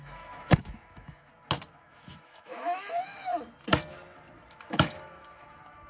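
Several sharp knocks or taps about a second apart, with a short, wavering, high-pitched sound about three seconds in.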